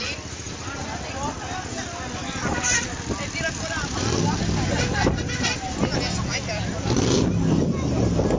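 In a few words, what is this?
crowd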